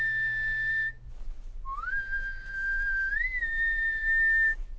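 A person whistling to call bison in for feed: two long whistles, each sliding up at the start, stepping up in pitch partway through and then held.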